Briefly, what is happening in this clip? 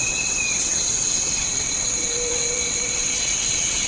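Night swamp ambience: crickets and other insects chirring steadily.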